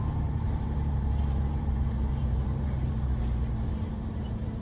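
Bus engine running under way with road noise, heard from inside the cabin: a steady low drone that eases off a little near the end.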